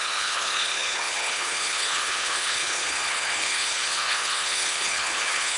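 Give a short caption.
Handheld electric belt sander switched on.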